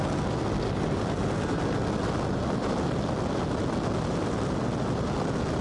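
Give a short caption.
Motorcycle riding at road speed, picked up by an onboard camera.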